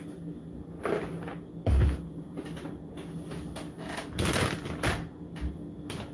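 Food packages and a plastic tub being set down and moved about on a wooden table: scattered knocks and clatter, the loudest a dull thump about one and a half seconds in and another burst of clatter about four and a half seconds in.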